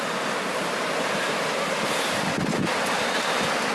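Steady wind on the microphone over surf washing onto a beach, with two short thumps about two and a half seconds in.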